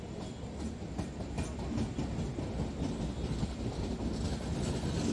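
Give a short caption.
Passenger train coaches rolling past along a station platform.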